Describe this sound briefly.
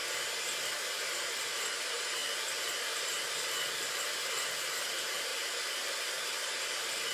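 Electric hand mixer with a single whisk beater running steadily at constant speed, beating egg yolks in a glass bowl until they lighten in colour. The motor's even whir carries a faint high whine.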